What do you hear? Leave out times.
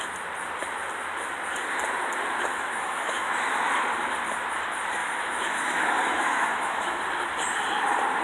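Outdoor walking noise picked up by a handheld camera.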